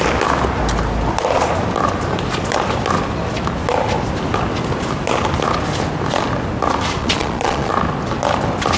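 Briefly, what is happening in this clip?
A one-wall paddleball rally.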